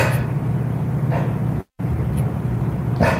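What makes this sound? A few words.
dog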